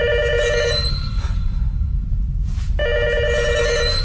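Telephone ringing: two rings of a little over a second each, about three seconds apart, over a low steady rumble.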